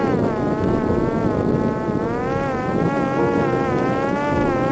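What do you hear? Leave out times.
Electric motor and pusher propeller of a Parrot Disco fixed-wing drone in flight, a steady whine whose pitch keeps rising and falling.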